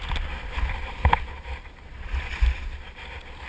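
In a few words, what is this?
skis on snow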